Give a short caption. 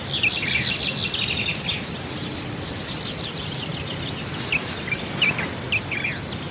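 Small songbirds singing in bursts of rapid twittering trills.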